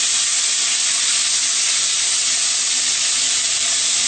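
Sausages and vegetables sizzling steadily in a hot frying pan, an even hiss, with a faint steady hum underneath.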